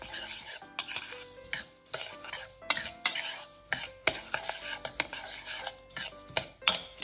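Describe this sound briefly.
A utensil stirring dry flour mix in a mixing bowl.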